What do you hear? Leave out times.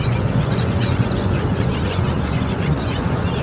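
Black skimmer colony calling.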